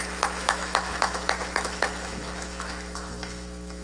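One person clapping nine times in an even beat, a little under four claps a second, stopping about two seconds in. A steady low hum runs underneath.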